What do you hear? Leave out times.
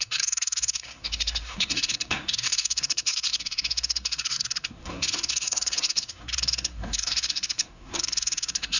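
Young caged songbirds singing in rapid, harsh, high-pitched chattering trills, almost without pause. The voice is the fierce kind that keepers prize for tutoring other songbirds.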